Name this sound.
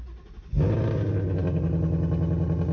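car engine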